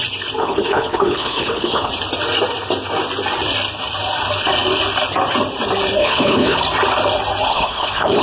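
Tap water pouring into a metal bowl while hands rub and rinse a whole fish in the water. A steady splashing stream runs throughout.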